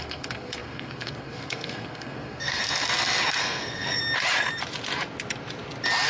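Cordless drill run in short bursts: a steady whine lasting about a second, from about two and a half seconds in, then a short spin-up around four and a half seconds and another near the end, with small clicks and taps in between.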